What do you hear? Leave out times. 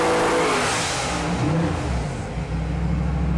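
Twin-turbocharged 454 cubic inch LS V8 running on an engine dyno. It idles, is revved in several quick blips.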